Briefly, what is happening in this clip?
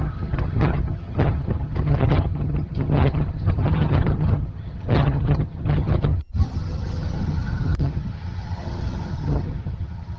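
Road noise heard from inside a moving vehicle: a steady low rumble.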